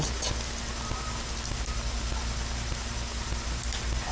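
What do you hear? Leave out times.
Sparse sharp clicks and taps of a plastic Transformers Bumblebee action figure's parts being moved and snapped into place during its transformation to car mode, over a steady low hum.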